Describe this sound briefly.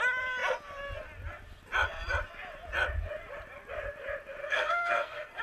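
Harnessed sled dogs (huskies) yipping, whining and barking in many short, high-pitched calls that bend up and down in pitch.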